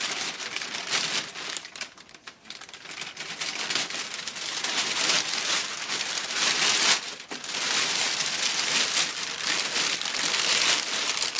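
Heavy-duty plastic bag crinkling and rustling loudly as it is pulled and worked down off a printer, with a brief lull about one and a half seconds in.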